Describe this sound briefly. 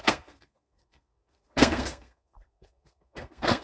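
Demolition debris being handled and moved: five separate bursts of rough scraping and rattling, with short pauses between them.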